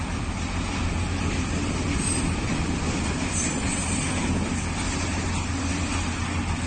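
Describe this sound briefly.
Freight train of open-top wagons rolling past, a steady rumble of steel wheels on rail.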